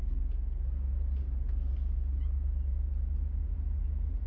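Scania S500 truck's diesel engine running at low speed, a steady deep rumble heard from inside the cab, with a few faint ticks.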